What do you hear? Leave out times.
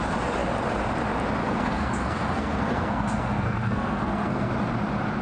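Scania 164 580 tractor unit's V8 diesel engine running as the truck drives past and away, a steady low engine note under road noise.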